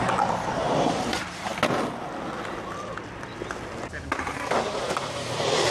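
Skateboard wheels rolling on pavement, with a series of sharp clacks of the board striking the ground and ledge.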